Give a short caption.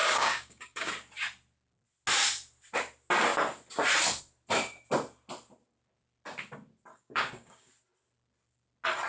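A CCM Heat street hockey stick repeatedly clacks against pucks and the concrete floor as shots are taken, with pucks hitting the net and wall.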